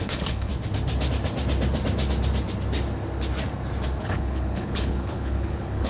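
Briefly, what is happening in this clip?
A freshly caught tuna thrashing on the boat deck.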